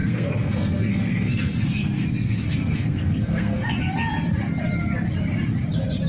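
Birds calling in short, scattered chirps and notes over a steady low rumble.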